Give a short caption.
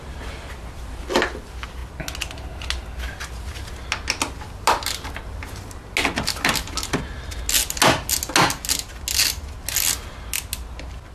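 Hand tools clicking, tapping and knocking against engine metal while the mounting screws of an Opel X20XEV's idle air control valve are undone. The clicks come irregularly.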